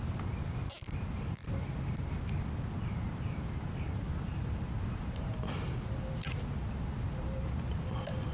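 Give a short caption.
Nylon zip ties handled over their clear plastic bag.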